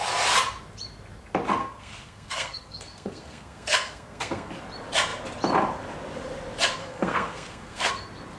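Plasterer's steel trowel scraping wet plaster along plasterboard joints in repeated short strokes, about one a second, while skimming a second coat over the joint tape.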